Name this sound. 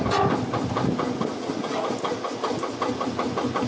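locomotive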